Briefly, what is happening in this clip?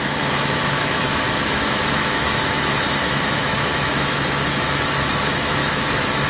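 A compressor running steadily: a constant mechanical hum with a low drone and a few steady higher tones.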